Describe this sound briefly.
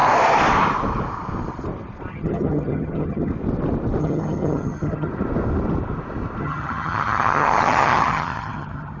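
Wind buffeting the microphone with a steady low rumble.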